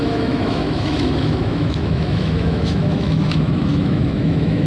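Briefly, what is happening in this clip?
Steady indoor room noise, a low hum and hush with faint voices in the background.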